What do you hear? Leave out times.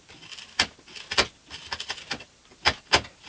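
A chisel and pine workpieces handled on a wooden bench: an irregular scatter of sharp light clicks and knocks.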